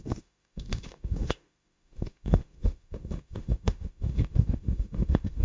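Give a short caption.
A steel ear hook scraping inside the canal of a silicone ear model, right at the microphone: quick crackly scratching strokes in runs with short pauses, scraping out mock hardened ear debris.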